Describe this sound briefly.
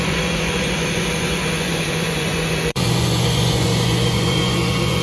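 TEVO Tornado 3D printer running a print: a steady fan hum.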